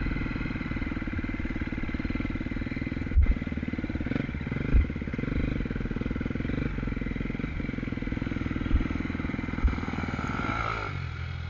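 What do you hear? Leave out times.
Dirt bike engine running steadily with no big revs.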